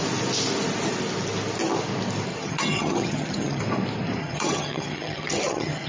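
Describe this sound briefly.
A slotted spoon stirring thick curry gravy in an aluminium kadai over a steady bubbling simmer.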